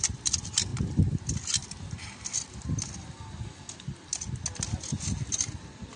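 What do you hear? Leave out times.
Long metal tongs clicking and scraping against clam shells and gravel as clams are set one by one into a bed of hot gravel: a scatter of light, irregular clicks.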